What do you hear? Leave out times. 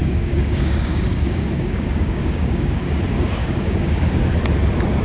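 A steady low outdoor rumble, with a few faint clicks.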